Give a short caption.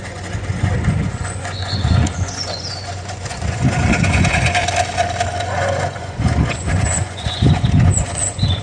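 A 5-inch gauge miniature locomotive and van rolling along garden railway track: a low, uneven rumble from the wheels.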